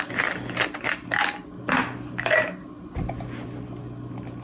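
Plastic vitamin bottles being handled, a string of clicks and crinkles in the first two and a half seconds with the loudest near two seconds in, then quiet apart from a faint low hum.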